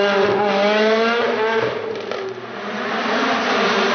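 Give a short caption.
Lotus Exige Cup 260 rally cars' supercharged four-cylinder engines revving hard, the pitch climbing and dropping again and again through gear changes and lifts off the throttle.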